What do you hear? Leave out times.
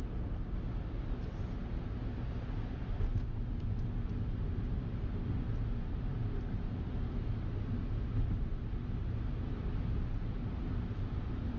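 Steady low rumble of a Suzuki Hustler's engine and tyre noise, heard from inside the cabin while driving.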